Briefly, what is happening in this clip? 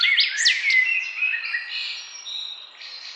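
European goldfinches twittering and singing in phrases.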